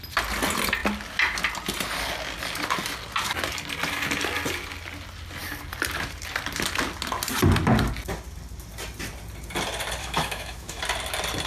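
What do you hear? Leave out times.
Metal hand tools and engine parts clinking and clattering during work on an engine.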